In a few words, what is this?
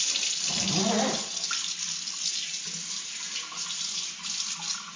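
water tap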